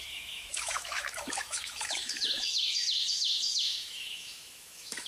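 A small dog lapping and splashing water as it drinks from a shallow creek, with the creek trickling underneath. About two seconds in, a bird calls a quick run of about six falling high notes.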